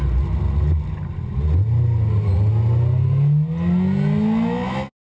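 Car engine accelerating hard, heard from inside the car, its pitch climbing steadily as it revs up, with a brief dip about three and a half seconds in. The sound cuts off abruptly near the end.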